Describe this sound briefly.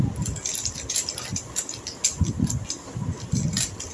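Two plastic 3x3 puzzle cubes turned fast at the same time: a rapid, irregular clatter of clicks as the layers snap round.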